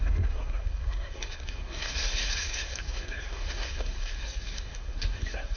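Lake water splashing as a pit bull wades through the shallows, strongest for a second or so around the middle, over a steady low wind rumble on the action-camera microphone. A couple of sharp knocks sound right at the start.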